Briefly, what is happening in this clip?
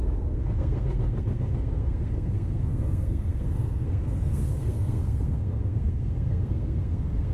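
Norfolk Southern diesel freight locomotives and a double-stack intermodal train rolling past on the rails, with a heavy low rumble and rail clatter.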